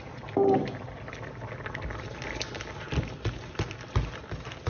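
Marinera sauce with clams simmering and bubbling in a pan, with scattered taps and scrapes of a spatula against the pan. A short louder knock comes about half a second in.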